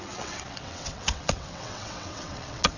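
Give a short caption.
Cleaver chopping braised duck on a thick round wooden chopping block.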